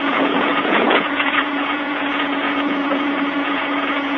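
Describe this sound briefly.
Open space-to-ground radio channel hissing steadily, with a low hum and a few brief clicks.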